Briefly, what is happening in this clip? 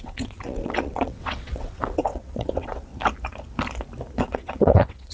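Close-miked chewing and biting of malatang: a steady run of small wet mouth clicks, with a few louder moments.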